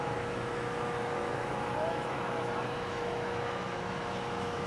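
A vehicle engine running steadily at a constant pitch, with no revving.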